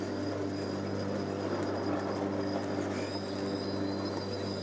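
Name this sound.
lawn mower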